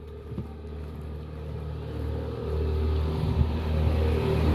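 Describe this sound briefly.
A motor vehicle driving past on the street.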